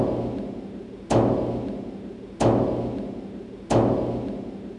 Sound effects > Other
Hollow metal slap
Slapping a hollow metal sculpture in a park